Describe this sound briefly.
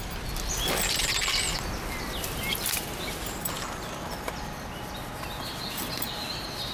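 Small birds chirping in woodland.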